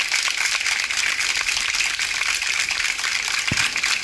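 A crowd clapping: many hands together in a dense, steady clatter that does not let up.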